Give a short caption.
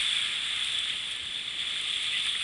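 Whitewater rapids rushing around a kayak as it runs through them, a steady loud hiss of moving water.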